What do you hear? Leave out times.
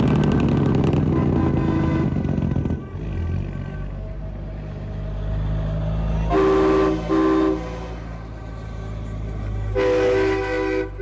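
Semi trucks driving past.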